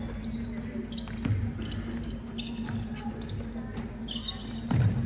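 A basketball bouncing on an indoor court during play, with a loud thud about four and a half seconds in. Sneakers make short high squeaks over a steady low hum.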